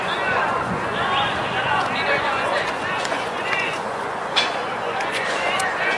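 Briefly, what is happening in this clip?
Indistinct voices: chatter and calls from people around the ground, too faint or distant for clear words, over steady outdoor background noise.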